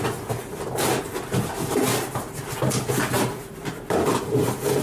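Cardboard packaging being pulled, torn and handled: an irregular run of short scraping, rustling and crunching noises.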